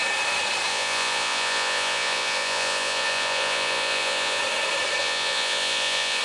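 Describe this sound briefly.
F-4 Phantom II's twin J79 turbojets at low taxi power as the jet taxis: a steady, loud high-pitched whine with two held tones over a rushing hiss.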